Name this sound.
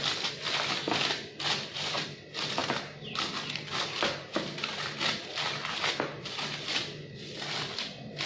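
aluminium foil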